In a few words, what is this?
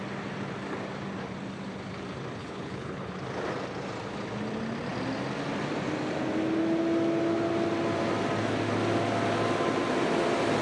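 tractor engine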